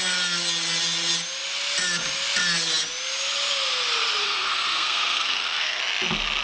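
Screwfix Titan 750-watt angle grinder running with no load: a steady motor whine and rushing noise, the whine wavering as it is moved about, then falling in pitch and fading about four and a half seconds in as it winds down.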